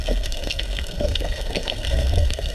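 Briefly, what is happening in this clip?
Underwater ambience recorded with the camera submerged: a steady low rumble and hiss of moving seawater, scattered with faint clicks and crackles.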